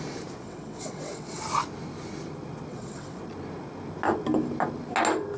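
Metal cylinder block being set down into a steel grinding vise: a light scrape about one and a half seconds in, then a quick cluster of sharp metal knocks and clicks about four seconds in as it seats against the vise, the last one the loudest.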